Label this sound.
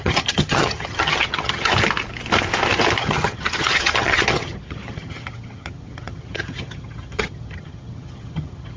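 plastic packaging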